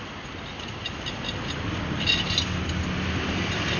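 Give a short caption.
Loose steel spokes and spoke nipples clinking and rattling against each other and the rim as a spoked motorcycle wheel is laced by hand, in irregular sharp clicks.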